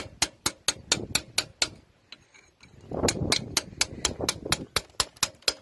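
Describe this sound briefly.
Hammer striking a steel punch held against the rim of a carriage wheel's hubcap, metal on metal, tapping the hubcap round to tighten it onto the hub.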